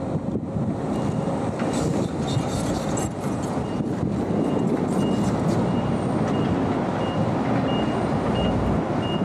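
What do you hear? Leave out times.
Hydraulic excavators' diesel engines running with a steady low drone.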